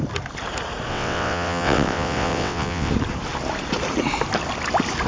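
Wind buffeting the microphone over lapping water, with the soft splashing of a dog swimming in with a ball in its mouth.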